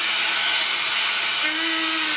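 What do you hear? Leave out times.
Handheld ionic hair dryer blowing steadily: a constant rush of air with a steady motor whine.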